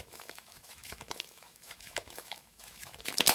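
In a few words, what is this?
slime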